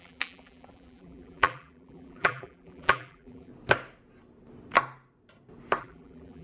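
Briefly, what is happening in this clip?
Chef's knife slicing shiitake mushrooms on a plastic cutting board.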